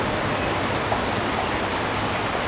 埔里鎮桃米里, Nantou County - The sound of water streams
The sound of water streams, Bird calls, Below the bridge
Zoom H2n MS+XY
Puli Township, Nantou County, Taiwan, 30 April 2015